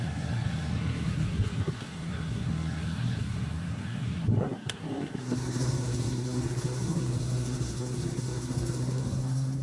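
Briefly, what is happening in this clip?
Mil Mi-2 helicopter's twin turboshaft engines and main rotor running, a steady low drone that shifts abruptly in pitch and level several times.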